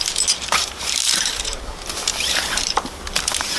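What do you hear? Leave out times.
Aluminium carabiners and quickdraws clinking and jangling as climbing gear is racked on a harness, a run of sharp metallic clicks.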